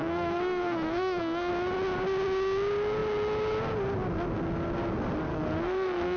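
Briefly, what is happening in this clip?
Race car engine running hard around a speedway oval.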